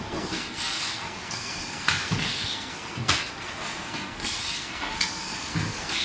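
Semi-automatic high-frequency PVC welding machine working: a few sharp clunks from the press head as it cycles, over a steady hum of workshop machinery.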